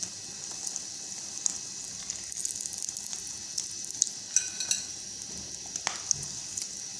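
Samosas deep-frying in moderately hot oil on a low flame, nearly done and light golden on both sides: a steady sizzle with scattered crackles and pops.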